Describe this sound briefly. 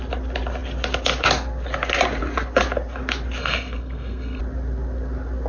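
Plastic sheet-mask pouch crinkling and tearing as it is ripped open and handled.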